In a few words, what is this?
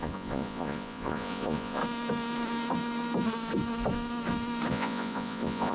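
boat motor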